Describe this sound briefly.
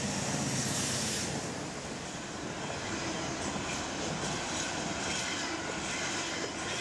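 Locomotive-hauled container freight train passing at speed.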